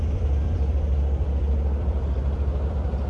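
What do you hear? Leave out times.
Steady low rumble of city road traffic and bus engines, with a faint steady hum over it.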